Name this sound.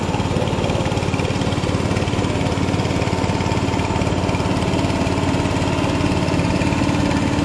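boat engine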